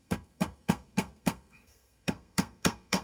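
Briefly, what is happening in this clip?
Hammer blows driving a tri-lobe masonry anchor through a hole in a 2x6 board into brick. There is a run of six sharp strikes, a short pause.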